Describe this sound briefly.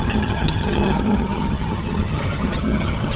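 Old truck's diesel engine running under load as it struggles to climb a slope, a steady low drone; its clutch plate is thought to be worn out.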